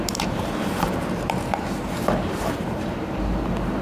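Handling noise from Beats Executive over-ear headphones being worked by hand at the hinge and headband: a scatter of short, sharp clicks, the loudest two close together about one and a half seconds in.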